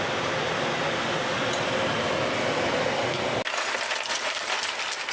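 A steady rushing noise for about four seconds, then ice cubes tipped from a plastic container into a pot of cold water, clinking and clattering in quick irregular ticks.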